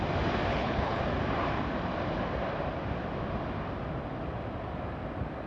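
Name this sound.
jet engine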